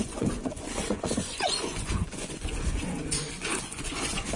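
Two dogs playing rough on bare dirt: scuffling footfalls and a few short, faint dog vocal sounds.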